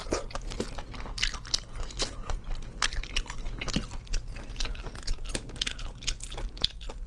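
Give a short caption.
Close-miked crunching and chewing as cooked prawns are eaten: shells crackle as they are peeled by hand and bitten. The clicks and crackles run on irregularly, one after another.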